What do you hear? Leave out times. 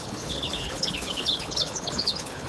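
Zwartbles sheep eating sheep nuts at a metal trough: a steady patter of small crunching and jostling clicks.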